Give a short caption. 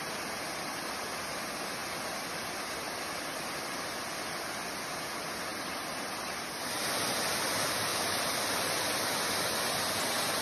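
Waterfall with a steady rush of falling water. Its tone and level shift suddenly a few times.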